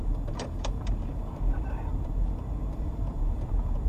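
Low engine and road rumble inside a car moving off slowly, with three quick clicks a little under a second in.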